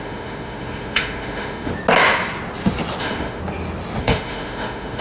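Handling noises from a hand tool on corrugated cardboard: three short sharp clicks and knocks, the loudest about two seconds in.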